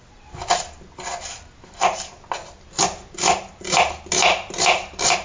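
Kitchen knife chopping a red onion on a wooden cutting board: a few scattered cuts at first, then a steady run of about two to three sharp knocks a second.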